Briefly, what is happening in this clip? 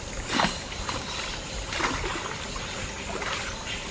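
Water trickling and splashing as a cast net is lifted and worked by someone standing in a creek, water streaming off the mesh. Irregular splashes throughout.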